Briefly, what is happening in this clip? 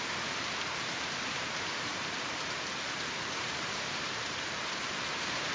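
Heavy rain pouring down steadily on trees and plants, a dense, even hiss that never lets up.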